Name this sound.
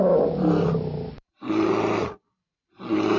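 animal roar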